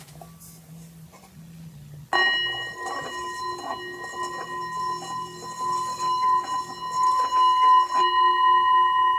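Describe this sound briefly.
A brass singing bowl played with a wooden striker.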